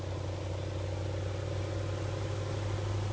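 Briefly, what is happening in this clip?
TCDD DE 24000-class diesel-electric locomotive working hard as it pulls a heavy freight train away uphill.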